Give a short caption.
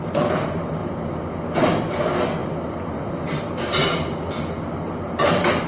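Irregular knocks and clatter of things being handled at a countertop oven, about six in all, over a steady low hum.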